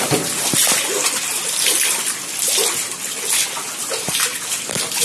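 Water splashing and trickling in a cooling tower's basin: a steady wash of water with irregular sharp splashes, the loudest about half a second in and near the end.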